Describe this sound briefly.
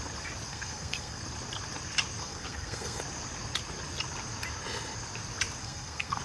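Insects chirring steadily through the night, with scattered sharp clicks and slurps of someone eating grilled snails, sucking the meat from the shells.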